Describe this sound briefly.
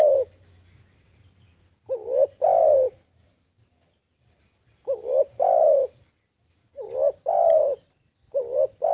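Spotted dove (tekukur) cooing over and over.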